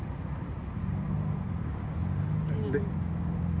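Low, steady rumble of a nearby car engine and road traffic, growing louder about a second in.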